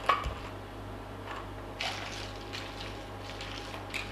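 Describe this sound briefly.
A stirrer clinking against ice and glass in a tall drink.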